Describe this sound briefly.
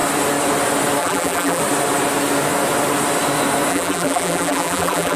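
Carrier aircraft engines running: a loud, steady drone with several held tones and a hiss above them.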